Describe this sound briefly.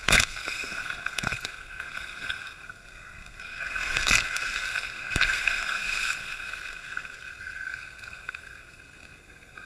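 Shallow sea water splashing and lapping against a waterproof-housed action camera at the waterline, heard muffled through the housing.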